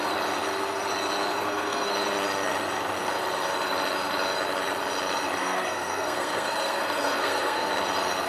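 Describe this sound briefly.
Handheld power saw dry-cutting a stone block: a loud, steady grinding screech with a high whine over it as the blade cuts through the stone.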